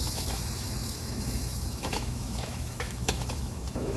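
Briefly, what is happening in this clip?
Metal shashlik skewers clicking a few times against the grill frame as they are turned over the charcoal, over a steady low rumble.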